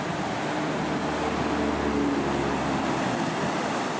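Steady rushing noise of ocean surf, with a faint low hum under it for roughly the first three seconds.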